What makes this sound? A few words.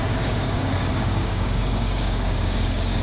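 truck engine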